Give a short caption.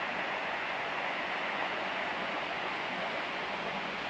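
Rushing water of a mountain stream, a steady, even hiss that slowly fades.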